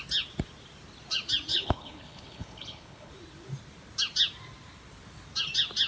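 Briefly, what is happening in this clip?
Songbirds singing.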